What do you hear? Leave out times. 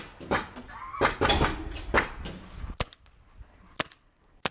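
Paintball player moving on foot between plywood bunkers: irregular footsteps, knocks and gear rattle.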